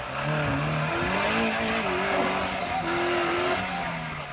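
Maruti Suzuki Gypsy's four-cylinder petrol engine revving hard, rising in pitch over the first couple of seconds and dropping back toward the end, with a loud rushing noise over it.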